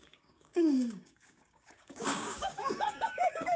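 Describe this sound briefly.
Two women laughing hard in repeated bursts.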